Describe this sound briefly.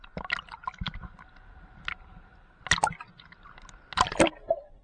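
Sea water sloshing and gurgling around a camera in a waterproof housing as it bobs in and out of the surf, with many irregular sharp knocks and splashes. A faint steady hum lies underneath.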